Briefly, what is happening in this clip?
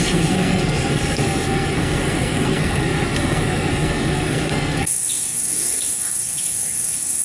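A vehicle idling with a steady low hum and a few faint bird chirps.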